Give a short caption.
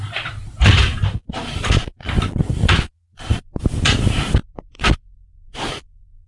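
Adjustable dumbbells clunking and rattling as they are rowed up and set back down, a run of short knocks.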